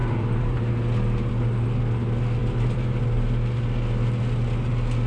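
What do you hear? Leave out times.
New Holland TM165 tractor running on the road, heard from inside its cab: a steady diesel drone with a high whine over it, the pitch shifting a few times as the speed changes.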